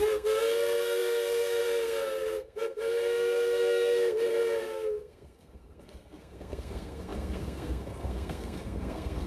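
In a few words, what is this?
steam locomotive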